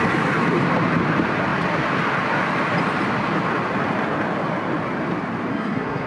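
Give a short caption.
Steady running noise of a 7.25-inch gauge miniature railway train heard from an open passenger carriage in motion: wheels rumbling along the rails.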